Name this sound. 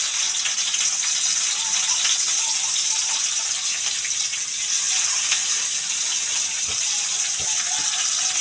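water tap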